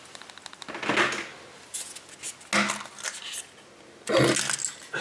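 Hands handling and opening the yellow plastic capsule from a Kinder Surprise egg: a few soft clicks, a sharp click about three seconds in, then a longer rustle of the folded paper insert and small plastic toy parts near the end.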